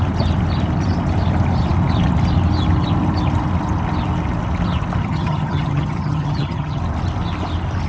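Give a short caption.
Water running from a garden hose onto soil, with a steady low motor hum underneath.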